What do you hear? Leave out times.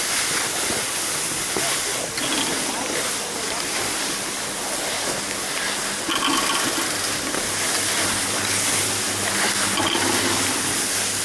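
Steady hiss of skis gliding over packed snow while being towed up a T-bar ski lift, with a few short clatters along the way.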